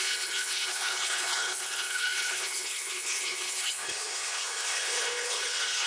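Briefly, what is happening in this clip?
Handheld electric router starting up and cutting a lip along the edge of a wooden strip, running with a high whine.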